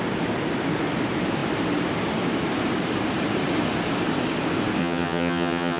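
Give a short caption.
Loud, steady rush of a whitewater rapid pouring over and between boulders, heard close up.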